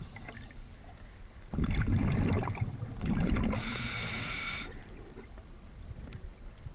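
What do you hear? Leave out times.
Scuba diver breathing underwater through a regulator, heard from the diver's camera: a short hissing inhalation.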